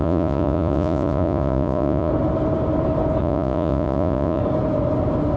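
1998 MAN NG 312 articulated city bus under way: a constant drone of engine and running noise with a steady whine over it.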